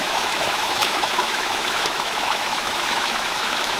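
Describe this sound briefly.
Shallow, rocky forest stream running over stones in small cascades: a steady splashing water noise.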